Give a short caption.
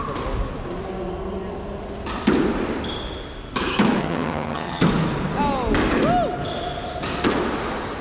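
Squash rally: a hard rubber ball smacks against the racket strings and the court walls over and over, echoing in the enclosed court, with the players' shoes squeaking on the hardwood floor.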